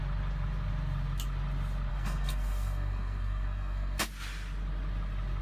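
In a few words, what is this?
truck engine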